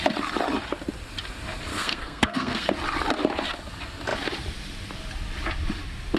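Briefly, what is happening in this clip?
Chopped duck frying and sizzling in Khmer curry paste (kroeung) in a large aluminium pot, stirred with a metal utensil that scrapes and knocks against the pot.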